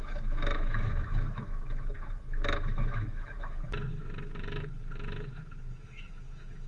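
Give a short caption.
Low, unsteady rumble around a small boat with irregular knocks and clatter from fish and fishing gear being handled on deck.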